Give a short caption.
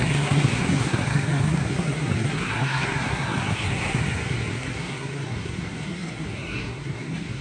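Low, steady engine hum of a motor vehicle that slowly fades as it moves away.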